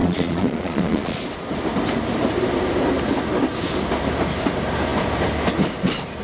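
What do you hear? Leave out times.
Class 67 diesel locomotive's EMD two-stroke V12 engine working hard as it propels the train, heard close up from the next vehicle. Wheels click over rail joints and squeal thinly on curves throughout.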